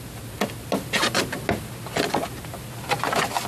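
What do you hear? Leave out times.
Sheet of cardstock being handled and moved about on a table: irregular rustles and small sharp crackles of stiff paper.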